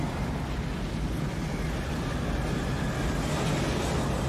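Film sound of an F5 tornado: a loud, continuous roar of wind with a deep rumble beneath and hiss above.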